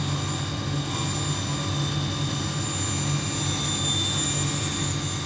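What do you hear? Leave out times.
Large floor-standing bandsaw running steadily while its blade cuts along the curved edge of softwood Gothic arch trim pieces, a constant machine hum with a high hiss from the blade in the wood.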